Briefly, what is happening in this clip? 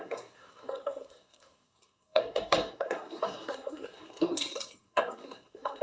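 Wooden spoon stirring chicken in a thick onion-tomato purée in an earthenware cooking pot: irregular scrapes and knocks of wood against the clay.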